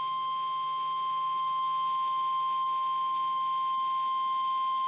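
NOAA Weather Radio warning alarm tone (the 1050 Hz tone) sounding through weather radio receivers' speakers: one steady, unbroken tone lasting about five seconds, then cutting off suddenly. It signals that a warning is about to be broadcast.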